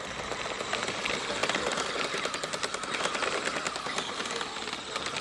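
Kyosho Blizzard electric RC snowcat driving through deep snow: a fast, continuous clatter from its tracks over a hiss of churned snow.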